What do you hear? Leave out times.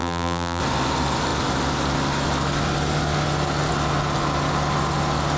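Pickup truck doing a burnout: the engine is held at high revs with a steady drone while the rear tyres spin and smoke on the asphalt.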